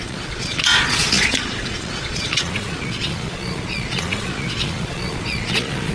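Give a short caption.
Shallow floodwater splashing and sloshing as a person wades through it and scoops with a steel bowl and bare hands, a scatter of small sharp splashes.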